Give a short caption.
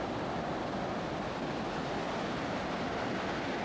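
Ocean surf washing onto a beach in a steady, unbroken rush of noise, with wind on the microphone.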